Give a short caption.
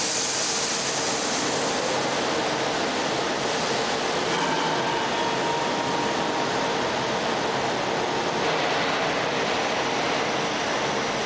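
CDRA 500 hydraulic wheelset press running.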